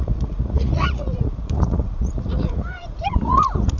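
A small shark knocking against a wooden pier rail as it is swung onto it, over a steady low rumble on the microphone. Short vocal exclamations rise in pitch about a second in and again near the end.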